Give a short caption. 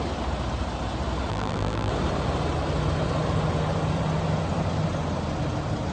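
Detroit Diesel engine of a 2014 Freightliner Cascadia road tractor idling steadily, with a few short sharp hisses of air.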